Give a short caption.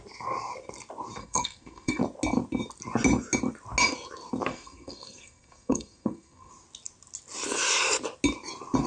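A man eating rice in tomato sauce with a spoon: chewing and mouth sounds close to the microphone, with clinks of the spoon against the plate. The sounds come in irregular clusters.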